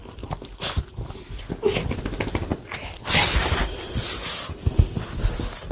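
Several small dogs moving about on a bed: rustling of the bedding, scattered light thumps and a dog's breathing, with a louder rush of rustling about two and a half seconds in.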